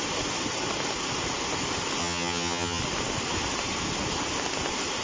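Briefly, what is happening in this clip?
Muddy floodwater rushing and churning steadily over a submerged road and concrete culvert pipes.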